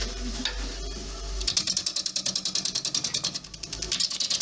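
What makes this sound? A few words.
wood lathe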